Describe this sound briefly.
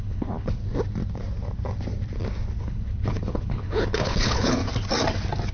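Packing tape on a cardboard mailer box being slit and pulled open, a run of short scratches and rips.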